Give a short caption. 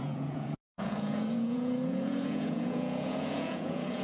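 Several dirt-track race car engines revving up and down as the cars race around the track, in three stretches broken by two sudden cuts.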